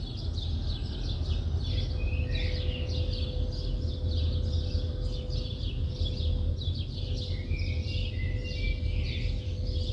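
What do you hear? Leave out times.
Many small birds chirping and twittering without pause over a steady low rumble of distant city traffic.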